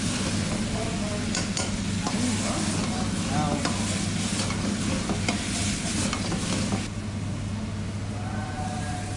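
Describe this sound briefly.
Vegetables and meat sizzling in a hot wok over an open flame, with a metal ladle stirring and clinking against the wok, over a steady low hum.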